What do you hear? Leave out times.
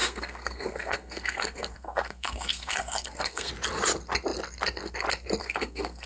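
A person eating spicy tomato-soup spaghetti close to the microphone.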